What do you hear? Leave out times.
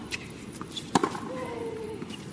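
Baseline tennis rally on a hard court.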